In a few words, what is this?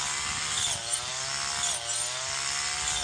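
brush cutter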